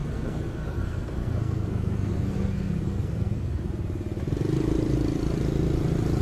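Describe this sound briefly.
Motorcycle engine running on the move through city traffic.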